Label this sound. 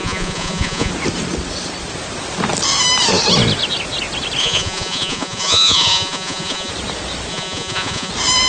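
animal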